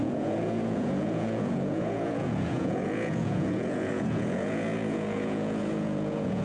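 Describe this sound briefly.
Engine of a lifted monster ATV revving hard as it churns through deep mud, its pitch rising and dipping again and again with the throttle.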